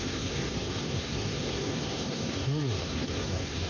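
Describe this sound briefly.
Sliced beef, carrots and mushrooms sizzling steadily in a frying pan, with a steady low hum underneath.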